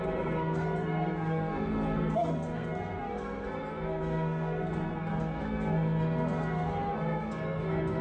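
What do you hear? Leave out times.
A heavy ring of six church bells, cast by John Taylor & Co in 1925 with a tenor of about 19 cwt in E-flat, being rung in changes, heard from the ringing chamber below the bells. The bells strike in an even, unbroken sequence.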